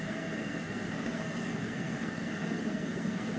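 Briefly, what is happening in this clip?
A steady mechanical drone with a low hum and a faint, even whine above it, unchanging throughout with no distinct events.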